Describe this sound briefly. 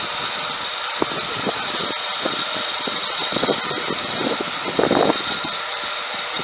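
Narrow-gauge steam locomotive standing, with a steady hiss and scattered metallic clanks and knocks.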